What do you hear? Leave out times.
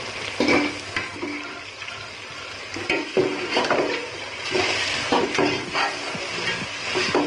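Chicken pieces frying in hot oil in a metal pot, sizzling steadily, while a steel spoon stirs them and scrapes and knocks against the pot many times.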